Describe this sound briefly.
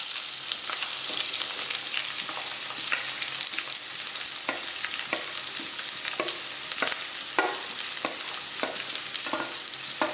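Sliced onions sizzling in hot coconut oil in a clay pot, with a run of knocks and scrapes as they are tipped in and stirred.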